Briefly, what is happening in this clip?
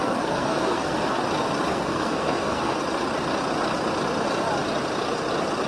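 Busy city street ambience: steady traffic noise under the murmur of passing people's voices.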